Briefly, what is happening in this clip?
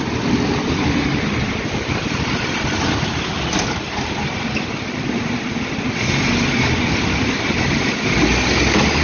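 Busy city road traffic passing close by: cars, pickups and buses, with a steady hiss of tyres and engines.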